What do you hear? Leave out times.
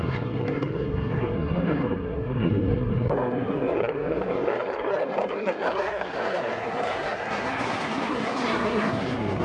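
Loud, continuous turbofan jet noise of F-16 fighters climbing out after take-off.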